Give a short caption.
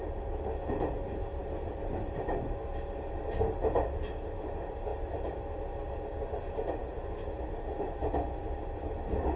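Tobu 6050 series electric train running at a steady speed: the TM-63 traction motors and gears hum on a steady pitch over a low rumble of wheels on rail, with occasional clicks from rail joints.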